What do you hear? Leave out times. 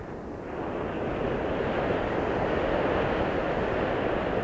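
Loud steady rush of wind buffeting the microphone of a camera mounted on the nose of an RC flying wing in flight. No motor whine is heard, so the plane's electric motor is off and it is gliding.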